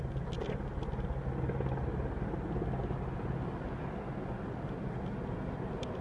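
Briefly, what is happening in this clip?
Westland Sea King rescue helicopter approaching low over rooftops.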